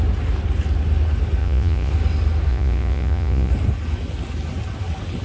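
Steady low drone of a river cruise boat's engine, heard from on board, with a rushing noise over it.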